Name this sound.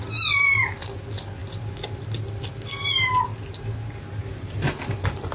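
kitten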